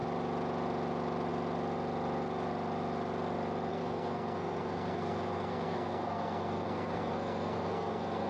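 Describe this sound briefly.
Milling machine running with its cutter trimming the steel teeth of a 1952 Bentley starter ring gear on a rotary table: a steady machine whine with several tones.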